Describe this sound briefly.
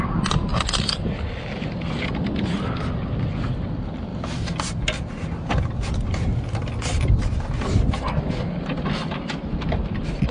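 Scattered clicks, clanks and scrapes of hand tools and gear being handled on a wooden utility pole and a ladder.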